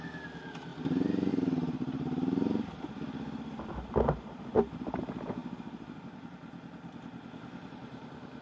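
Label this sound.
motorcycle engine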